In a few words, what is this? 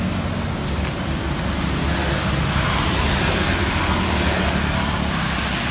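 road traffic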